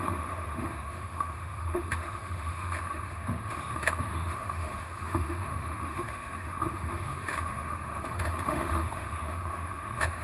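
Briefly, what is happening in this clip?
Water rushing and splashing between the hulls of a small catamaran-type sailboat under way, with a steady low rumble of wind on the microphone and scattered sharp ticks.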